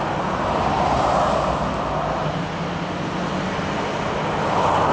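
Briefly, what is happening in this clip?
Highway traffic passing, several vehicles in turn swelling and fading as they go by, with tyre and engine noise.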